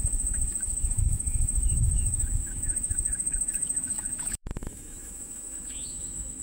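Swamp-side ambience: a steady high-pitched drone of crickets or other insects, with a low uneven rumble of wind on the microphone in the first half. The sound breaks off for an instant about four and a half seconds in, and after that there are a few short falling bird chirps.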